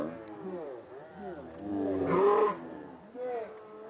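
Men's voices shouting and calling out across an outdoor football pitch, overlapping, with the loudest shout just over two seconds in.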